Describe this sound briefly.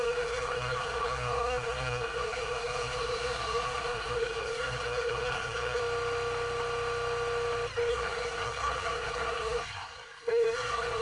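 Underwater scooter (diver propulsion vehicle) motor running with a steady electric hum heard underwater.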